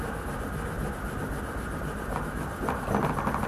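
52100 steel knife edge drawn rapidly back and forth through a notch in a wooden groove sharpener charged with green chromium oxide compound: faint dry scraping strokes, a little more distinct about three seconds in. This is the fine polishing stage for a mirror bevel.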